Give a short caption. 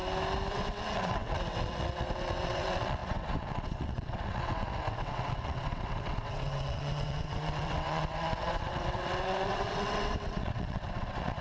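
Sport motorcycle engine heard from a camera mounted on the bike while riding.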